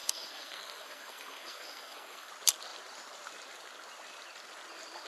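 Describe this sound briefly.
Small river flowing and trickling steadily over a snag-filled bed.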